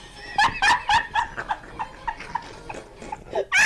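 Two women laughing hard: a run of short, breathy laughs several times a second, rising to a louder burst of laughter near the end.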